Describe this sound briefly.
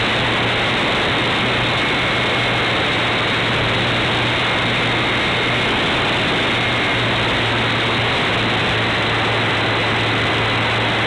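Motor and propeller of a radio-controlled Super Cub model airplane, picked up by a camera mounted on the plane itself with heavy wind rush: a loud steady drone with a faint high whine.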